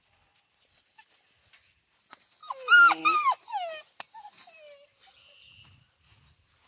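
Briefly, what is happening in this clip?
Central Asian shepherd dogs whining and howling.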